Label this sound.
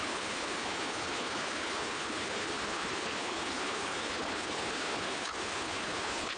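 stream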